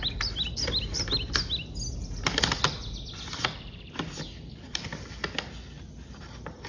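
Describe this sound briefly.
Short runs of high bird chirps repeat throughout.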